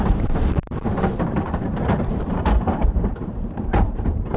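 A crowd rising from its seats, with many short knocks of seats and feet over a loud low rumble of wind on the microphone.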